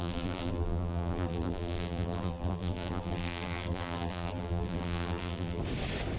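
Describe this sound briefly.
Wind buffeting a selfie-stick action camera's microphone while riding downhill.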